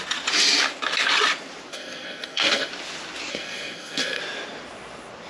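Rustles and knocks of parts being handled in work gloves, with one sharp click about two and a half seconds in and a fainter click near four seconds.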